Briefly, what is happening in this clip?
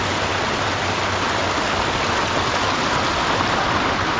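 Rocky mountain stream rushing over boulders and small cascades.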